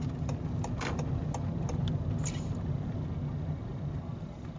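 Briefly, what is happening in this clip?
Car engine and road noise heard from inside the cabin.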